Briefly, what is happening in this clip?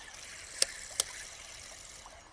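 Spinning reel being cranked, its gears giving a light steady whir.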